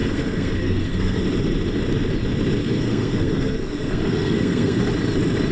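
Kubota DC-70 Plus combine harvester running steadily while harvesting rice: a loud, even diesel-engine and machinery drone, strongest in the low range.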